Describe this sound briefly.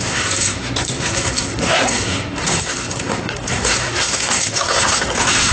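Rustling and small clicks of a small purse being handled and opened.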